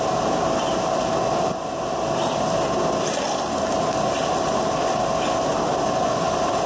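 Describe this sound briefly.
Steady machinery hum with a constant mid-pitched tone over wind and outdoor noise, with two brief rising whines.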